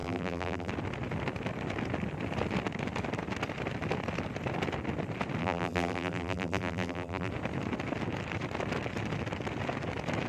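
Steady rushing wind and road noise buffeting a phone microphone on a moving vehicle, with a dense crackle throughout.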